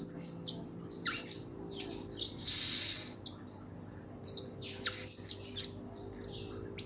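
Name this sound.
hanging parrot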